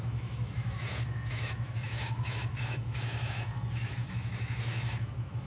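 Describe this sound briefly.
Aerosol spray paint can hissing in bursts.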